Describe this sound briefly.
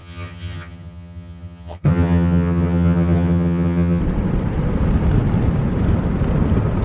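A few faint clicks of handling in a quiet room.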